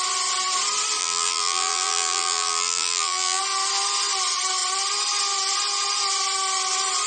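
Brushless motors and ducted propellers of a small FPV quadcopter whining steadily in flight, the pitch wavering slightly as the throttle changes, picked up close by a camera mounted on the drone.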